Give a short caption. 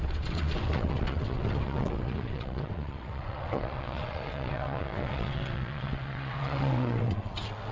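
Race car engine at speed, heard from inside the open, caged cockpit with heavy wind noise. The engine holds a steady note.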